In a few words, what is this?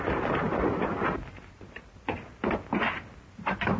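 horse hooves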